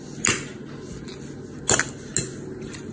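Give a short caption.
Metal fork clinking and tapping against a ceramic plate as it picks through a cucumber and red pepper salad.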